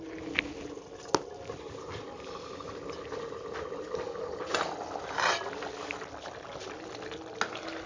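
Mutter paneer curry bubbling in a covered steel pot over a wood fire, with a few sharp clicks and a short metallic clatter about five seconds in as the lid is lifted off.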